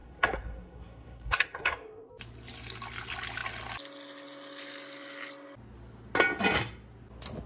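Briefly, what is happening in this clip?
Pieces of beef foot set down in a pot with a few knocks.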